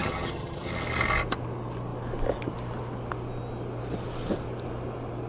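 Spinning reel being cranked to retrieve line, a whirring of about a second near the start that ends in a sharp click, then faint ticks, over a steady low hum.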